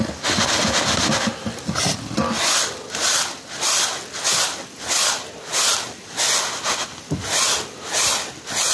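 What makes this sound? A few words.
winnowing tray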